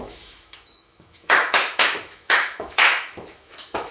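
Hand clapping in a rhythm: three quick claps, then two slower ones, then a couple of fainter knocks, an attention signal after "pay attention".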